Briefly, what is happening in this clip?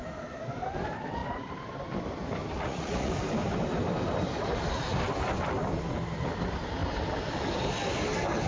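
Fire engine siren wailing.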